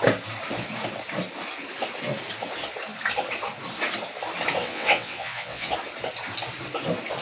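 Several young piglets grunting and shuffling about, with a busy patter of short clicks and scrapes from trotters and snouts on the pen floor.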